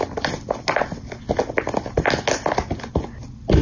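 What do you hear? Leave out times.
Silicone pop-it fidget toy, its bubbles pressed in one after another by fingers, giving a series of short, sharp pops. The pops come at an uneven pace.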